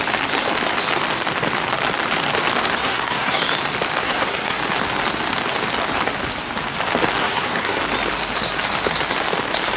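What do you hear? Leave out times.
Steady rain falling on stone paving and gravel.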